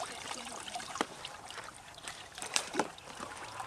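Water trickling and sloshing as it is poured into a steel bowl of grated coconut and worked through by hand. A few sharp clicks sound through it.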